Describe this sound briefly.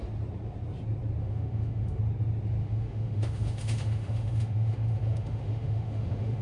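Heritage double-decker electric tram running, heard from the upper deck: a steady low hum and rumble from the motors and wheels on the rails, with a few sharp clicks.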